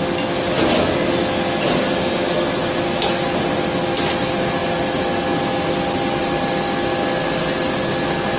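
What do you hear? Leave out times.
Forging-line machinery running with a steady hum and several steady tones.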